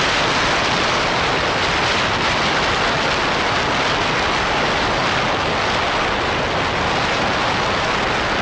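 Fierce mountain-summit wind blasting across the microphone: a loud, steady rush of noise that never lets up.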